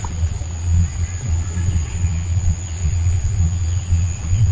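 Forest ambience: a steady high-pitched insect drone over a low rumble, with a few faint chirps.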